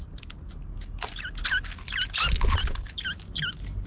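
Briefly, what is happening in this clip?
Eurasian tree sparrows chirping and pecking at seed in a feeder tray, with many sharp ticks of beaks on the seed.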